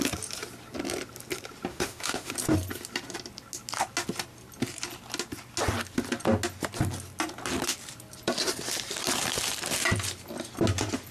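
Plastic wrapping crinkling and tearing as it is pulled off a metal trading card tin, with scattered small clicks and knocks from handling the tin. A louder burst of rustling comes near the end.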